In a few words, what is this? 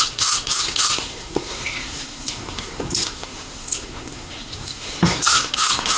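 spray bottle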